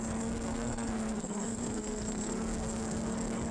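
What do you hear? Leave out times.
FPV quadcopter's electric motors and propellers droning loud and steady, heard through the onboard camera's microphone, the pitch dipping and rising a little as the throttle changes.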